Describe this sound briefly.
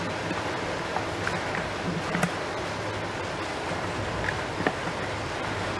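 A steady hiss with a few sharp light clicks and taps, from a cloth rubbing over the hard plastic lid and head of a wet/dry shop vacuum while it is cleaned by hand.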